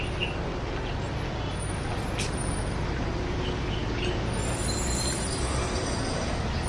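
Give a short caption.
Steady street traffic noise of passing vehicles.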